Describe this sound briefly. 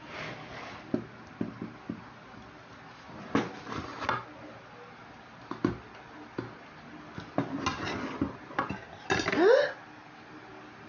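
A metal fork clinking and scraping on a ceramic plate as a plate of fried noodles is stirred, in short scattered knocks.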